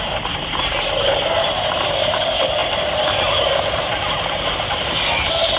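Motorised plastic toy dinosaurs walking and flapping their wings, their small electric motors and plastic gearboxes running steadily.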